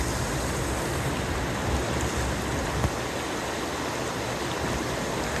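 Steady rushing of river water running beneath snow and ice, with a sharp click at the start and two soft bumps about two and three seconds in.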